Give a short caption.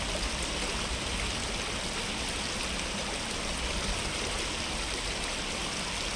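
Running water of a valley stream, a steady, even rush with no break or change.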